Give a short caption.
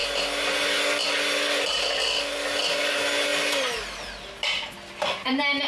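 Electric hand mixer running steadily as its beaters cream butter in a mixing bowl, with the beaters knocking and scraping against the bowl.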